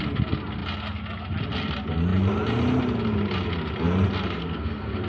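Off-road 4x4 pickup's engine revving in the mud pit: the pitch climbs and then eases off about two seconds in, with a second, shorter rev near the end.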